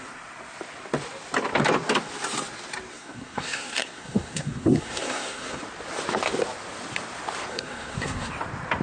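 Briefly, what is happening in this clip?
A car's electric window motors running as the windows are lowered, each run starting with a click.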